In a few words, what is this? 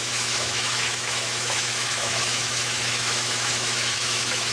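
frying food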